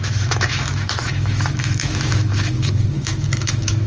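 Paper sticker sheet being handled as a sticker is peeled off its backing: faint crinkling with many small scattered clicks.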